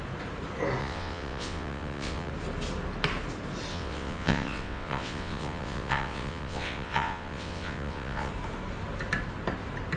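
Spoon and cup clinking and tapping while coffee is made: irregular light clinks, with one sharper knock about four seconds in, over a steady low hum.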